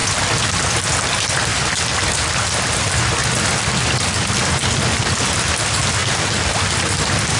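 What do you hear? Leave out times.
Steady rain, with many separate drops ticking and splashing on a wet surface.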